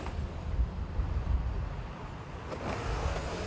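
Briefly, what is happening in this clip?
Outdoor street noise: a loud, uneven low rumble of road traffic, with a few sharp clicks.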